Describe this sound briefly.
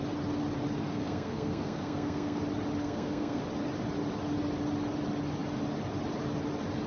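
Ring rolling machine running steadily as it rolls a red-hot forged ring: a constant loud mechanical drone with a steady hum over dense hiss.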